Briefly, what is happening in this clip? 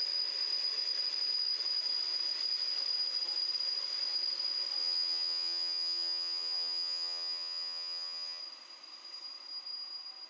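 Steel wheels of a rake of JNR 12-series passenger coaches squealing on the rails as the coaches roll past, with rail noise beneath.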